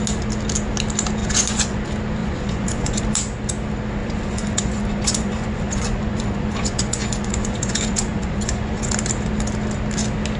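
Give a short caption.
Light metallic clicks and scrapes of feeler gauge blades being slid between the intake cam lobes and valve buckets of a 2006 Honda CRF250R cylinder head, checking valve clearance.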